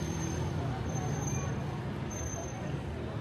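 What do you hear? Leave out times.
Busy street ambience.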